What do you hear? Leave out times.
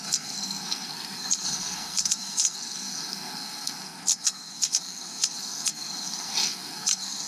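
Sparks from an MSD ignition box snapping across the gap of a spark tester on the coil wire.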